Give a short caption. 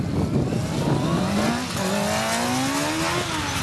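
Sport motorcycle engine revving up.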